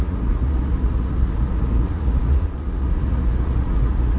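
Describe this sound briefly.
Mercedes 190D's 2.5-litre five-cylinder turbodiesel (OM602) running steadily under way, heard from inside the cabin together with road and tyre rumble.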